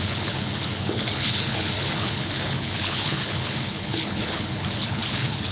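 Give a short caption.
Chicken and tomato masala sizzling in a kadai while a wooden spatula stirs it, with a few light scrapes against the pan.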